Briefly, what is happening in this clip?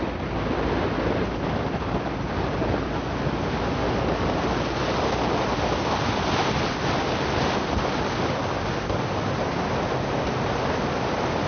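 Wind rushing over the microphone of a moving motorcycle, with the engine running steadily underneath, inside a road tunnel.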